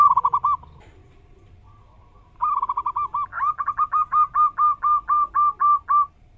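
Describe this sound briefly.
Zebra dove (perkutut) singing.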